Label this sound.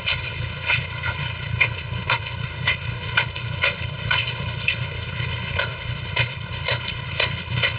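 mouse click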